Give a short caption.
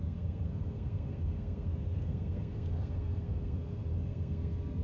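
Steady cabin noise inside an airliner in flight: a deep, even drone of engines and airflow with a few faint steady hums above it.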